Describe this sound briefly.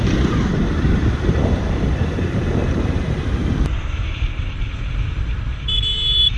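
Motorcycle riding in traffic, heard from the rider's helmet camera: steady engine and road noise.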